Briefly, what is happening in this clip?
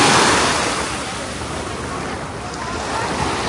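Sea waves breaking and washing up on a beach.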